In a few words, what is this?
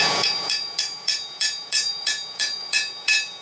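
hammer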